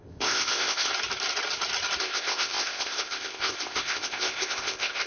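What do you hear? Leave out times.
Boss 'Cyclone' 850-watt mixer grinder with a copper motor, running at full speed with its small stainless-steel dry jar, grinding dried turmeric into powder.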